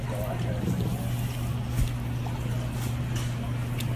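Bar room ambience: faint voices over a steady low hum, with two sharp knocks, one right at the start and one about two seconds in.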